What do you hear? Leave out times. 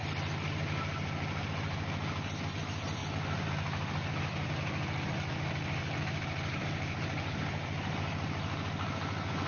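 Sawmill band saw running steadily with a low, even drone.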